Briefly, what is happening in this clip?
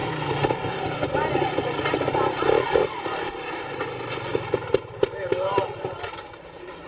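Several people talking at the same time, overlapping voices in conversation.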